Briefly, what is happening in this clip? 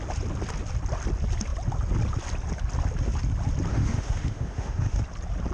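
Paddle strokes splashing in the water beside an Intex Challenger K1 inflatable kayak, with small waves lapping and wind buffeting the microphone.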